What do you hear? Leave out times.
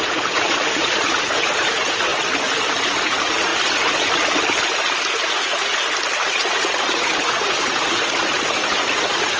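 Small waterfall spilling over a rock ledge into a shallow pool: steady splashing and trickling water.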